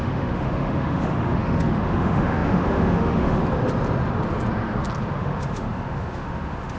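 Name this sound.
traffic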